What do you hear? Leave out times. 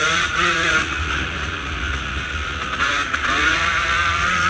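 Dirt bike engine being ridden hard, its pitch rising and falling again and again with throttle and gear changes.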